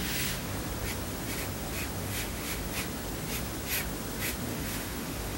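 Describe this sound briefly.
Pencil drawing on paper.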